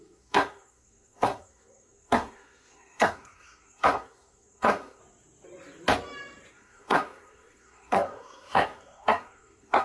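A large knife chopping raw chicken into pieces on a wooden board: a steady run of sharp chops, about one a second.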